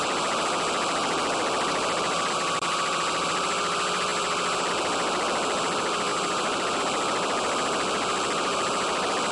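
Steady whine of an FPV model aircraft's electric motors and propellers under a heavy hiss of radio static, heard through the onboard video link's audio. The whine shifts slightly in pitch a few times, and the sound drops out for an instant about two and a half seconds in and again near the end.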